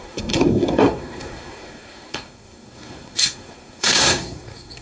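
A hot steel die block is set down on the anvil face with a sharp metallic clank and a brief high ring, about three and a half seconds in. A few lighter knocks and clinks of tools come before it.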